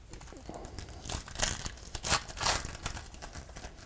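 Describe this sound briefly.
Foil trading-card pack being torn open by hand, its wrapper crinkling.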